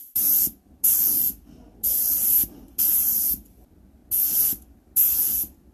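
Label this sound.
spray paint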